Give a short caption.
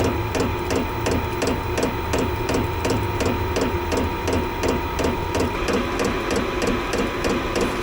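Chinese diesel heater in its glow-plug start-up cycle.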